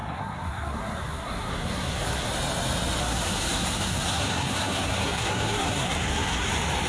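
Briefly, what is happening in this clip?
Road traffic: cars driving through an intersection.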